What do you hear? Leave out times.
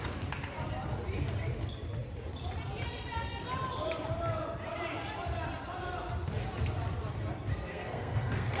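Indistinct voices calling out across a sports hall during a futsal game, with the thuds of the ball being kicked and bouncing on the wooden court.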